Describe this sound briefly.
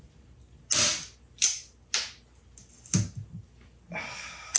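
Irregular short, sharp clicks and knocks, about twenty of them.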